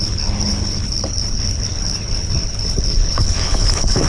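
Steady high insect chorus with a low rumble underneath, and a few light clicks and knocks near the end.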